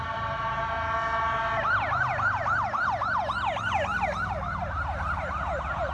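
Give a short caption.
Police sirens of an approaching escort. First a quick warble.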